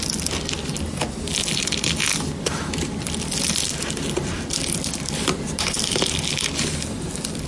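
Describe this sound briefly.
Soft, fluffy air-dry clay being stirred with a small plastic tool and pulled and squeezed by hand in a plastic tub, making irregular sticky crackling and tearing sounds.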